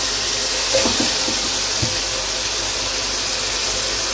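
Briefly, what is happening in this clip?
Food frying in hot oil in a pan, with a steady sizzle.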